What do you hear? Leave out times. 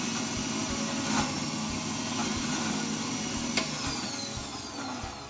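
Electric kitchen blender running, blending boiled pepper and onion into a paste.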